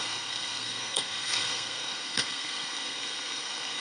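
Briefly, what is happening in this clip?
A few isolated computer keyboard keystrokes.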